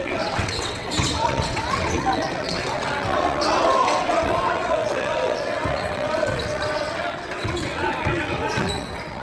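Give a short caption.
A basketball game in a school gym: the ball dribbling on the hardwood court among players' and spectators' voices and shouts, echoing in the large hall.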